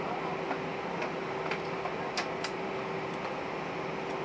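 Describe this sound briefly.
Steady cabin noise inside an Airbus A320 holding on the ground: an even rush of cabin air conditioning and idling jet engines with a constant hum.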